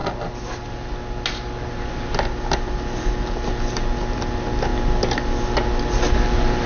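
Light, scattered clicks and ticks of a #0 Phillips screwdriver turning screws out of a Lenovo IdeaPad 110 laptop's bottom case, over a low steady hum.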